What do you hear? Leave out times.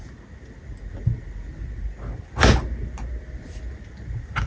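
Kitchen knife cutting a tomato: scattered, irregular knocks of the blade against the cutting board.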